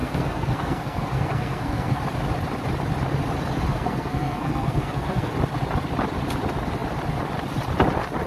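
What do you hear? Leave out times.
Steady low rumble of a cargo ship's and tugboats' engines during harbour manoeuvring, with wind buffeting the microphone.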